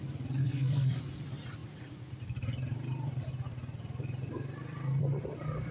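Honda CG 125 motorcycle's single-cylinder four-stroke engine running at low road speed. Its note swells louder twice, about half a second in and again near the end, over light street traffic.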